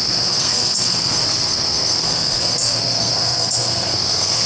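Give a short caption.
Steady high-pitched insect chorus.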